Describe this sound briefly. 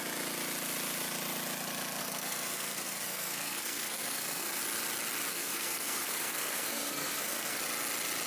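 Small engine of a custom-built yard mower running steadily.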